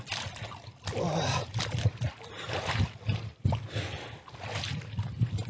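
Icy water splashing and sloshing in an ice hole as a bather sits and moves in it, in irregular bursts.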